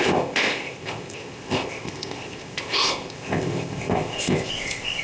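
Scattered light knocks, clicks and rustles of someone handling things, several seconds apart, with no steady sound running underneath.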